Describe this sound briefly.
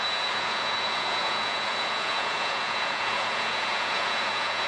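Boeing 767-300's two turbofan engines running at idle as the airliner taxis slowly onto its stand: a steady high-pitched whine over a low hum, holding even throughout.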